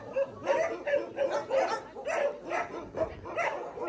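Shelter dogs barking and yipping in quick succession, about three or four barks a second.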